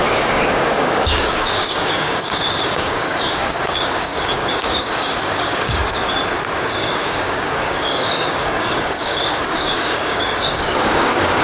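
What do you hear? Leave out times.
Small birds chirping and trilling in repeated phrases over steady outdoor ambience.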